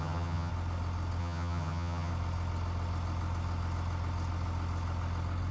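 Truck-mounted crane's engine running steadily at idle, a low, even drone.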